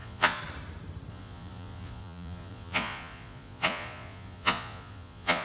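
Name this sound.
hammering wedges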